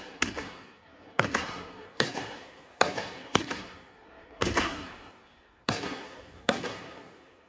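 Aerial fireworks bursting overhead: about nine sharp bangs, irregularly spaced, each trailing off in a fading rumble, thinning out near the end.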